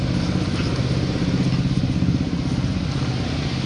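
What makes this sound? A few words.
engine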